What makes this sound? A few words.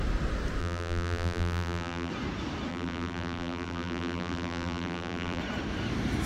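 wind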